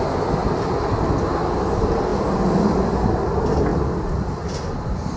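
Boeing 737-800 airliner rolling on the ground after landing, heard from the cabin: a steady low rumble of engines and wheels that slowly gets quieter as the plane slows.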